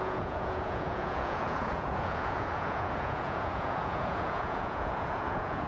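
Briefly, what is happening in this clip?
Steady, unbroken noise of motorway traffic: tyre noise and engines of lorries and cars passing on the carriageways.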